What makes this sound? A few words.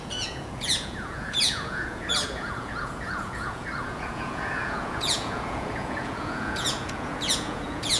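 parakeet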